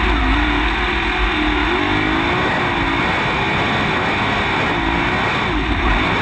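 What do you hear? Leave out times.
Open-wheel dirt-track race car's engine heard from on board at racing speed, the pitch rising and falling over and over as the driver accelerates and backs off through the turns of a qualifying lap.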